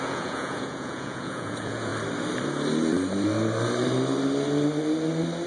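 A motor vehicle's engine accelerating, its pitch rising steadily through the second half, over a constant hiss of street noise.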